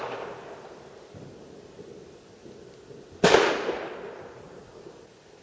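A distant gunshot goes off at the start and echoes away, then about three and a half seconds in a louder firework bang, its echo fading over the next couple of seconds.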